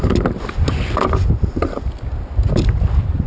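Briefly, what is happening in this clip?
Irregular knocks and clatter of fishing gear and a landing net being handled against a plastic kayak while a hooked pollock is brought alongside, over a low rumble.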